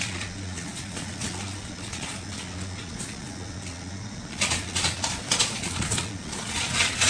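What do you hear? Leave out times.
Scissors snipping and a plastic packet crinkling as a packet of tamarind is cut open.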